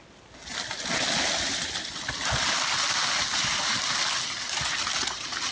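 Dry fallen leaves and twigs rustling and crackling under a person getting up off the ground with a heavy bundle of firewood on her back, starting about half a second in and continuing as she stands.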